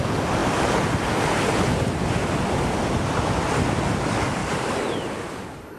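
Steady rushing of wind on the microphone mixed with ocean surf. It falls away sharply about five and a half seconds in.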